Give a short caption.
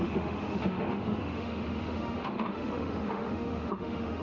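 Hyundai 220-9S crawler excavator's diesel engine running steadily under digging load, its note wavering slightly as the hydraulics work.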